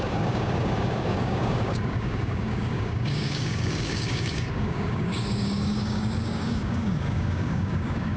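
Steady low rumble of tyres and engine inside a Toyota car's cabin cruising on a highway, with two stretches of louder hiss in the middle.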